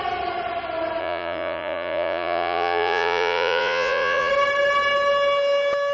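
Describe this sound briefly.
A civil defence siren on a house roof wailing.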